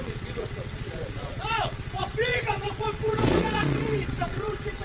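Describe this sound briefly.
Trial motorcycle engine idling steadily.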